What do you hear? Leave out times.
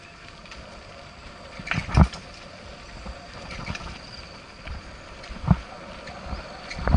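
Mountain bike riding over a rough dirt trail: tyres rolling on gravel, with hard knocks as it hits bumps.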